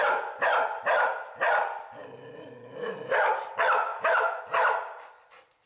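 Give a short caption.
Young red-nose pit bull barking at an iguana in four quick runs of several barks each, with short pauses between the runs.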